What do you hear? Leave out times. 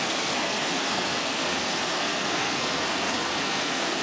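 Loud, steady rush of a high, heavy-flowing waterfall pouring down a rock cliff into the gorge below.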